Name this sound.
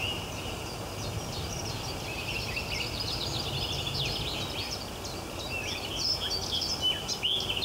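songbird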